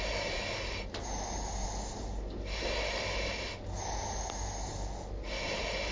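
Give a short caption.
A firefighter breathing steadily through a self-contained breathing apparatus (SCBA) mask.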